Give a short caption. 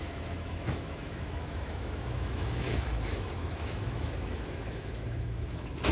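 Steady low engine rumble of vehicles in the street.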